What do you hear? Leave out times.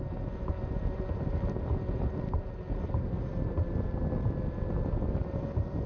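Electric board's hub motor whining steadily while riding, its pitch drifting slightly with speed, over a heavy rumble of the wheel on concrete and wind on the microphone.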